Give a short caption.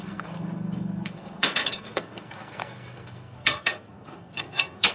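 Steel orphan grafting headgate clanking and rattling as its metal panels are swung shut and latched around a doe's neck: a string of irregular sharp metal knocks.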